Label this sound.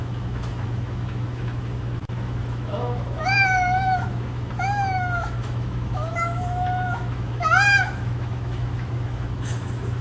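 cat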